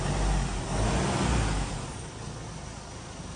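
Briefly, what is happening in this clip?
A vehicle driving along a dirt trail.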